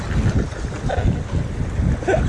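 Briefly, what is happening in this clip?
Wind buffeting the camera microphone in a steady low rumble over the sound of the sea.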